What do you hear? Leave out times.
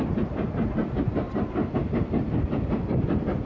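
Steam locomotive hauling a passenger train away from a station.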